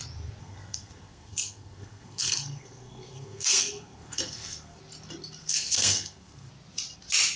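Telescoping pole sections of a Yunteng VCT-1688 tripod-selfie stick being pulled out one after another: a string of sharp clicks and snaps, the loudest a little under three and a half seconds in and again about five and a half seconds in.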